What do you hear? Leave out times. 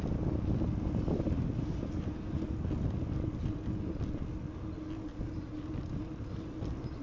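Rushing wind noise on the microphone while riding a bicycle, with a steady low hum throughout.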